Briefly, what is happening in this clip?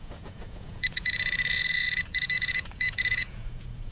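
Metal-detecting pinpointer probe sounding a high, steady beep.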